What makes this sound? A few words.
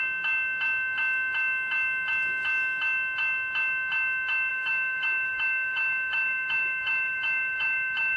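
crossing bell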